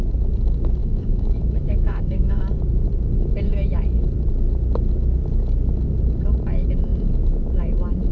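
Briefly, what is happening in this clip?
A car's steady low road and engine rumble, heard from inside the cabin while driving.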